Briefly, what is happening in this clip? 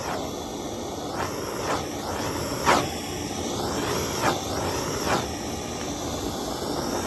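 Handheld gas torch burning with a steady hiss.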